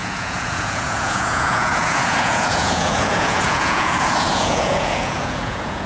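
A passing vehicle: a rushing noise that swells to a peak about three seconds in, then fades away.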